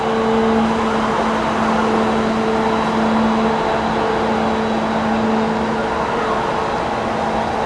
Cologne main train station, entrance hall ambience at night, few people compared to daytimes, announcements, a cleaning vehicle
(Sony PCM D50, internal mics)
Cologne, Germany, 30 September 2013